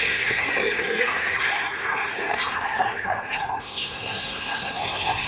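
Unimat track tamping machine running: a steady high mechanical whine, then a short loud hiss about three and a half seconds in, after which a lower steady hum goes on.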